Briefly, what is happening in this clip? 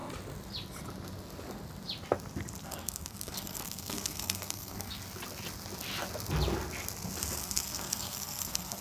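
Batter pancake frying in oil on a hot iron tawa: a steady sizzle with scattered small clicks.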